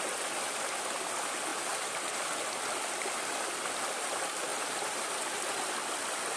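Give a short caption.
Shallow, rocky mountain stream flowing over stones and pebbles: a steady, even rush of water.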